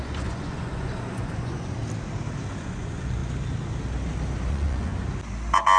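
Low rumble of road traffic on a highway, then near the end a vehicle horn tooting several short times in quick succession, louder than anything else.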